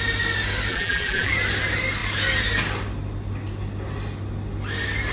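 Micro FPV quadcopter's tiny motors whining, the pitch wavering up and down with the throttle. The whine cuts off suddenly about two and a half seconds in and starts again about two seconds later.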